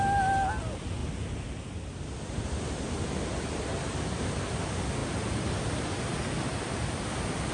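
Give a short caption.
Ocean surf breaking and washing over shoreline rocks, a steady rush of water.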